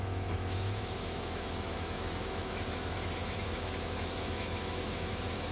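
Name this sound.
spray gun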